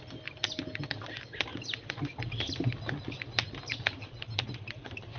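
Wooden bullock cart rolling along a road: an irregular run of clicks and knocks from the wooden frame and wheels over a low rumble. Faint bird chirps come now and then.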